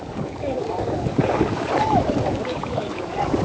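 Water splashing and sloshing as people wade through a canal and pull out water hyacinth, with wind rumbling on the microphone. Faint voices call out in the distance a couple of times.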